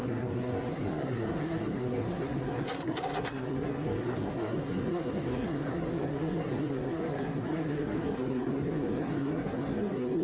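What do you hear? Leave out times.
Interurban tram running along the line, heard from the driver's cab: a steady rumble of wheels on rail with scattered clacks at the rail joints.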